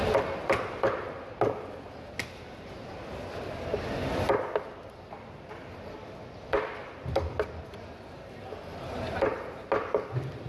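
A knife blade striking a wooden chopping block while cutting through a whole ruby fish. About six quick knocks come at the start, then a few scattered strokes, then a quick group of four near the end.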